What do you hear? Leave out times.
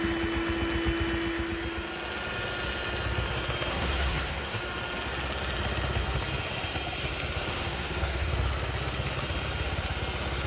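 Electric hand mixer running steadily, its beaters whipping cream in a glass bowl.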